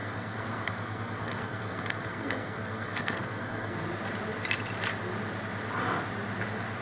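Steady low hum with scattered light clicks, the sharpest one about four and a half seconds in.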